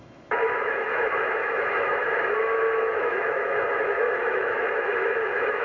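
President HR2510 radio's speaker hissing with the static of an incoming signal, which opens about half a second in and runs steady, with a faint thin whistle under the hiss.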